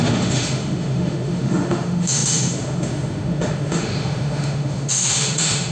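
Equipment being handled: a handful of sharp knocks and clatters, the loudest right at the start and in a cluster near the end, over a steady low electrical hum from the powered-up mixer and amplifier.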